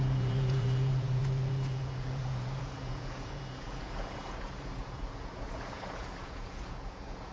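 A low steady hum fades away over the first four seconds, leaving only faint, even background noise.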